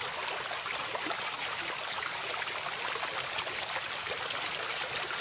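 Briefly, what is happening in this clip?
Steady rushing of water: an even, unbroken hiss of flowing floodwater.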